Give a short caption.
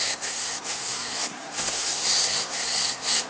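A hand tool scraping against wood spinning on a woodturning lathe: a steady rasping hiss full of rapid clicks, broken off a few times for a moment.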